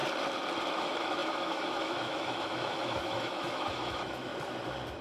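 Countertop blender starting up and running steadily, blending sesame seeds and pepitas with water into a seed milk. Near the end it cuts out for a moment and starts again as it is stepped up to a higher speed.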